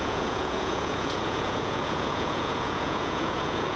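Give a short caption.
Diesel engines of parked semi trucks idling, a loud, steady, unchanging running sound.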